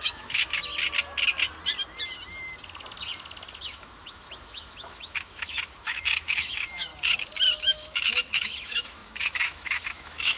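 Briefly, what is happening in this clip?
Small birds chirping in quick runs of short, sharp high notes, over a steady high insect hum.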